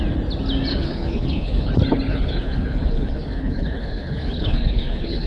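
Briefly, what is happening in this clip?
Many birds chirping and calling at once over a steady low rumble.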